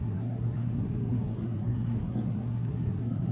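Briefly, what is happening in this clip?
Steady cabin drone of an Airbus A350-900 airliner in flight: a constant rumble of engine and airflow noise with a low, even hum.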